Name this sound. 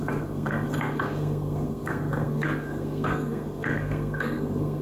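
spoon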